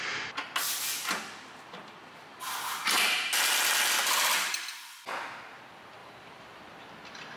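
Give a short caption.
Air impact wrench rattling in four bursts as it runs a suspension nut.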